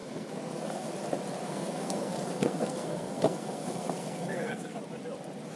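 Steady rush of wind on the camera microphone mixed with wheels rolling on asphalt while riding, broken by a few sharp clicks, the loudest about three seconds in.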